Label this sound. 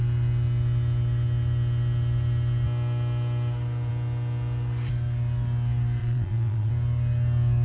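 hum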